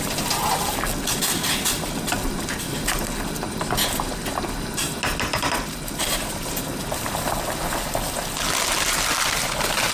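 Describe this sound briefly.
Broth in a stainless steel pot heating and bubbling steadily as it comes to a boil.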